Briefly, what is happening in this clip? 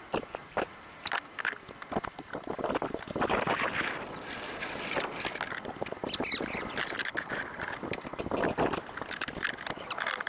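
Scattered clicks, knocks and rustles of hands handling the plastic tub and steel frame of a Gorilla Carts poly dump cart during assembly.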